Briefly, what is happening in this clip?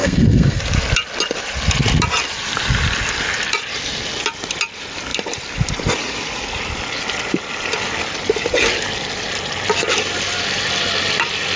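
Pigeon pieces sizzling in curry gravy in a cooking pot while a ladle stirs them.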